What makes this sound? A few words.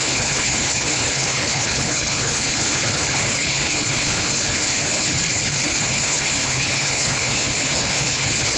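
machinery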